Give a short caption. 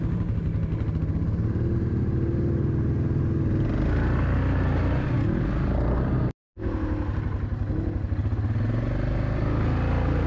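Off-road vehicle engine running steadily on the trail, a low drone that holds its pitch through most of the stretch.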